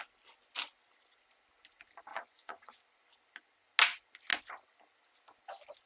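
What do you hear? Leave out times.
Scattered light clicks, taps and rubbing as gloved hands press a new polarizer film onto a bare LCD panel with a cloth-wrapped tool.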